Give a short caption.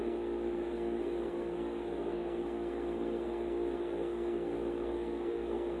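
Steady room hum, a constant low tone that does not change.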